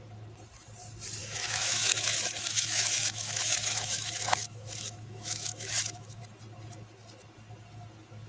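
Small plastic beads swept and scattered by hand across a plastic plate: a dense rattling, scraping clatter from about one to six seconds in, over a low steady hum.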